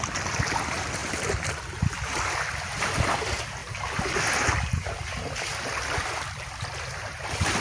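Small waves lapping at a rocky shore, with wind rumbling on the microphone.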